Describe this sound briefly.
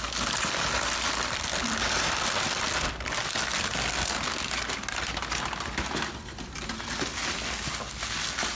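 Packing material being unwrapped by hand: paper and plastic wrapping crinkling and rustling in bursts with short pauses.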